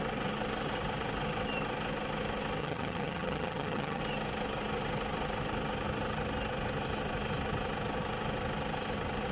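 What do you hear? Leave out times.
A vehicle engine idling steadily.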